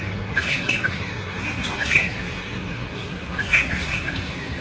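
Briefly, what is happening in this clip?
A shrike (pentet) singing a long, unbroken run of short, high chirping notes.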